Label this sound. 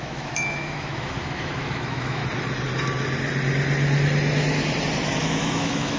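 traffic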